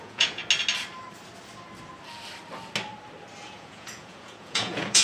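Iron-tube rocking chair frame parts clanking and knocking as they are handled and set down on a concrete floor, with a longer, louder clatter about four and a half seconds in.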